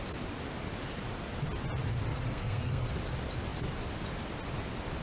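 A small songbird singing high, thin notes: three quick notes at the start, two higher notes about one and a half seconds in, then a run of about ten repeated notes at roughly four a second. A faint low rumble runs underneath.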